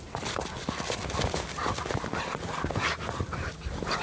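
A dog digging in deep snow with its front paws: rapid, irregular crunches and scrapes of packed snow, several a second.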